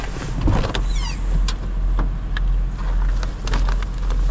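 Honda Fit's four-cylinder engine idling, a steady low hum, heard from inside the car with the door open. Over it come rustles and short knocks as a reusable shopping bag is handled, with the loudest knock about half a second in.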